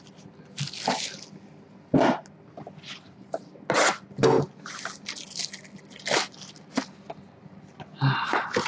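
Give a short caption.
Small cardboard trading-card boxes knocked and set down on a table, a string of irregular sharp taps and clacks, with crinkling of the boxes' plastic wrap between them.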